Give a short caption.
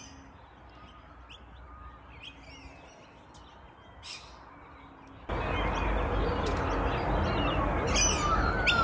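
Wild birds chirping, with scattered short high chirps and a few brief whistles over a background hiss.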